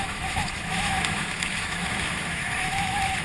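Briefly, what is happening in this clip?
Snowboard sliding and scraping over packed snow while riding down a run, with air rushing past the helmet-mounted microphone.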